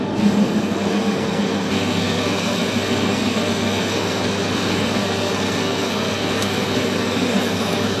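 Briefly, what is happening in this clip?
Metal lathe running with a narrow insert tool cutting a groove into the turning workpiece.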